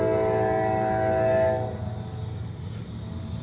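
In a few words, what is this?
train horn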